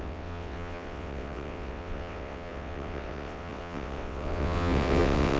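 Steady outdoor wind and surf noise with a low rumble, growing louder about four seconds in.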